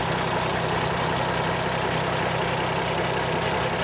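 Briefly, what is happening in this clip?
Car petrol engine idling steadily after a repair, heard from just above the open engine bay.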